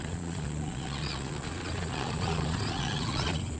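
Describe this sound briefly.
Traxxas Slash 2WD RC short-course truck driving on a dirt track: electric motor running and tyres scrabbling on loose dirt.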